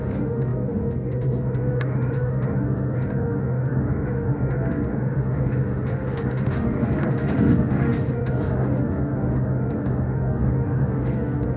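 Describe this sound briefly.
Passenger train running, heard from inside the carriage: a steady drone and rumble with a constant low hum and a higher held tone, and faint clicks now and then.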